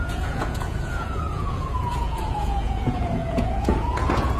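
Emergency-vehicle siren wailing, one tone sliding slowly down and then rising again about three and a half seconds in, over a steady low rumble. Sharp cracks and pops from the burning building sound through it.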